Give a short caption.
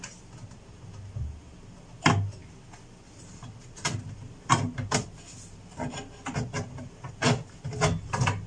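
Sheet-metal rear panel of a Technics SU-V650 amplifier being handled and fitted back onto the chassis: scattered light clicks, knocks and scrapes of metal and wiring.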